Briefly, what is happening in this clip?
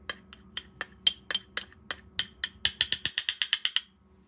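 Metal spoon tapping against a small ceramic cup to knock corn starch out into a bowl.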